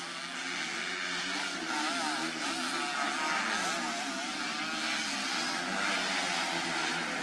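A pack of underbone (bebek) racing motorcycles running flat out on a dirt track, several engines revving up and down at once so their notes overlap and waver.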